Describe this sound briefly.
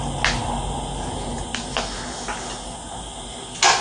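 A few light clicks and taps as a smartphone is handled and turned over in the hands.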